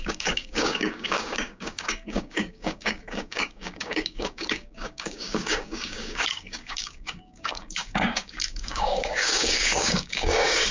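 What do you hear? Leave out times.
Close-miked chewing and crunching of spicy braised seafood and bean sprouts: a steady run of wet mouth clicks and crunches.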